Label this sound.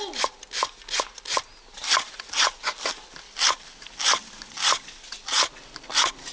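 knife chopping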